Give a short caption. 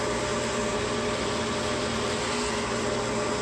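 Bench drill press running steadily with an even motor hum while drilling small holes in a pine board.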